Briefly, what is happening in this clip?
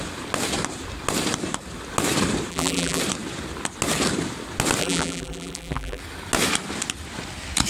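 Fireworks display.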